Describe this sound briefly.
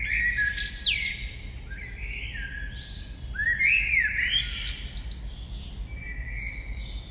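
Songbirds singing.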